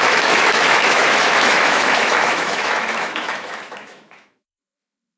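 Audience applauding, fading out to silence about four seconds in.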